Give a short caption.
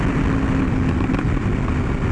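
Yamaha R1M's crossplane inline-four through an SC Project exhaust, running at fairly steady revs while riding, with loud wind rush over the microphone.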